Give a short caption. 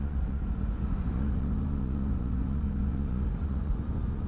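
Kawasaki Z900 inline-four engine with an aftermarket exhaust, heard from the rider's seat while riding in traffic. Its note holds steady.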